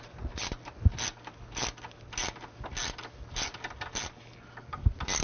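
Hand ratchet with a T25 Torx socket clicking in short bursts about every 0.6 s as it is swung back and forth, tightening a radiator mounting bolt.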